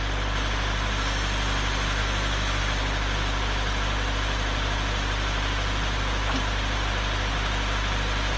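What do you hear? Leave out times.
Compact tractor engine running steadily at a constant speed, driving the PTO-powered hydraulic pump of a backhoe attachment while it digs.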